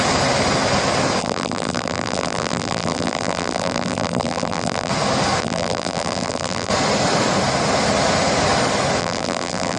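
Helicopter running steadily, its engine and rotor making a loud, continuous noise with a low, even hum beneath it.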